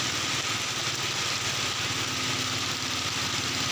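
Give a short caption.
Heavy rain falling steadily on a river, with a small motorboat's engine running underneath.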